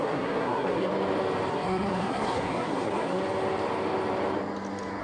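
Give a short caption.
Harrison 140 lathe running in low range at 120 rpm while a Morse taper 3 shell cutter, fed from the tailstock, cuts into the spinning workpiece: a steady machine hum under a rough cutting noise.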